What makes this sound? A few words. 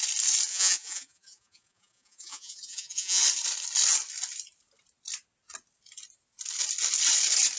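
paper tearing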